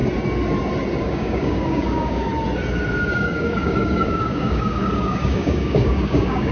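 Bombardier R179 subway car's MITRAC AC traction propulsion running, a steady rumble of wheels on rail under a thin motor whine that glides slowly down in pitch. A few knocks about six seconds in.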